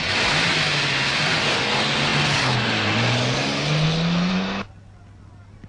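A car engine revving and driving off, with road noise. The engine note dips and then climbs, and the sound cuts off abruptly near the five-second mark.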